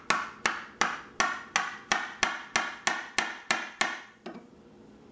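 Ramming rod knocked repeatedly down inside a PVC rocket motor casing, driving a tight-fitting propellant grain segment toward the bottom: an even run of sharp knocks, about three a second, each with a short ring, ending a little before the last second.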